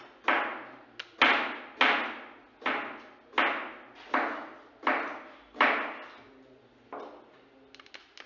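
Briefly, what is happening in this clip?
Chef's knife slicing a white radish into rounds on a plastic cutting board.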